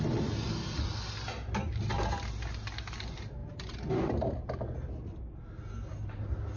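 Aerosol spray can hissing in two long bursts that cut off sharply about three seconds in, followed by a few handling knocks, the loudest about four seconds in, and then soft rustling of fiberglass insulation.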